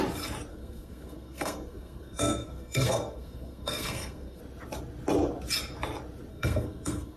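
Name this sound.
fork and bowl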